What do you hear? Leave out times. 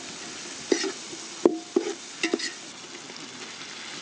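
Sliced onions and tomato pieces frying and sizzling in oil in a large metal pot, with a metal ladle scraping and knocking against the pot as they are stirred.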